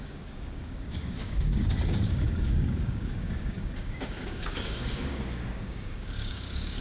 Ln., Sec., Academia Rd., Nangang Dist., Taipei City - Outside the museum
Outside the museum, Thunder, The plane flew through